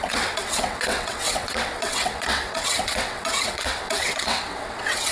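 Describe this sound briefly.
Two metal spatulas chopping and scraping ice cream on a cold stainless-steel ice-cream-roll pan, with rapid clicks of the blades on the steel.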